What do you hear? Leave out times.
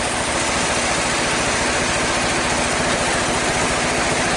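Sawmill saw machine running steadily as a mahogany log is pushed through it by hand: a continuous loud machine noise that holds an even level throughout.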